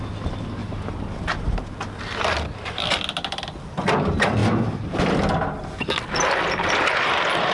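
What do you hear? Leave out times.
Plastic parts organizer boxes clicking and clattering as they are handled.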